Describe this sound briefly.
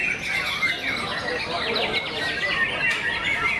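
Caged white-rumped shamas (murai batu) singing at once in a dense, overlapping chorus of whistles, trills and chirps that never pauses.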